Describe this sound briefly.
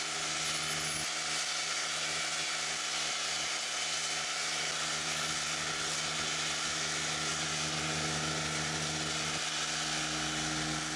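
Diesel engine of a crane barge running steadily while the crane lowers a reef module, a constant low hum that dips briefly a few times as the load on it changes.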